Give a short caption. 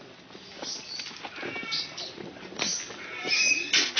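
Birds calling.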